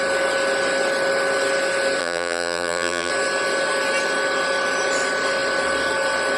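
Induction heater of an automatic pipe end closing machine running steadily while the steel tube end heats red-hot in its coil: an even hum with a steady mid-pitched whine and fainter higher tones over a hiss.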